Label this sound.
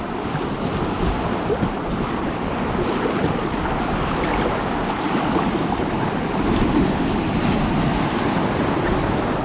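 rapids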